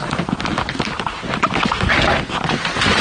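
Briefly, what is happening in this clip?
Footsteps with irregular rustling and knocking handling noise as a gift-wrapped box is carried.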